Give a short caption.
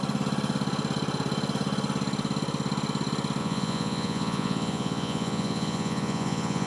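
Woodland Mills HM130MAX bandsaw mill's gas engine running steadily at an even level while the saw head travels along the log track.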